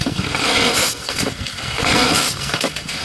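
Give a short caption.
Sewer inspection camera's push cable being pulled back through the line, with irregular clicks and knocks over a steady noisy background.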